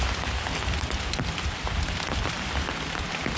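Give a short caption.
Rain falling: a steady hiss with irregular sharp drip ticks over a low rumble.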